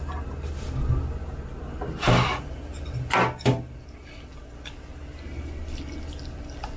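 Kitchenware knocking: three sharp clinks in about a second and a half, the middle one loudest, with faint small ticks around them.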